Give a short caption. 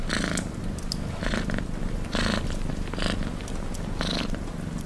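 Domestic cat purring steadily, starting right at the outset.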